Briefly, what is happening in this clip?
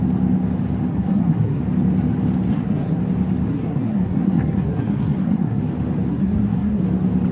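Motorboat engine running at a steady speed, a constant low drone heard from aboard.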